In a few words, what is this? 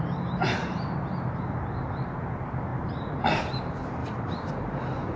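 breathing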